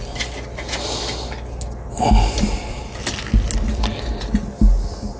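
Small clicks and knocks of plastic toy parts being handled and pressed together, with a breath through the nose about two seconds in.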